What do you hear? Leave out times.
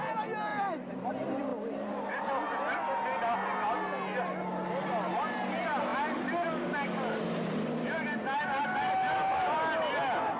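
Stock-car engines running around a dirt track, mixed with the chatter of spectators close by.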